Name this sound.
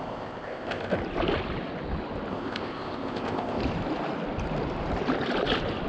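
waves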